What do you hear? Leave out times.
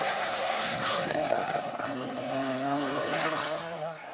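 Rally cars passing at full racing speed, one after another in about four short passes. The engines rev hard, their pitch rising and falling through gear changes, with tyre noise on the tarmac.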